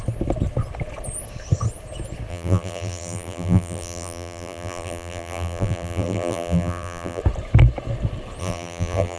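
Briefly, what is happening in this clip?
Spinner dolphins whistling underwater.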